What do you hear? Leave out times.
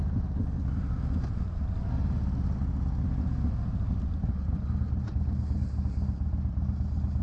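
Harley-Davidson bagger's V-twin engine and exhaust, heard from the rider's seat.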